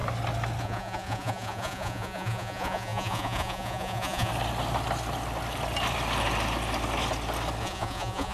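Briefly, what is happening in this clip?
Heavy diesel engine of earthmoving machinery running steadily with a low hum.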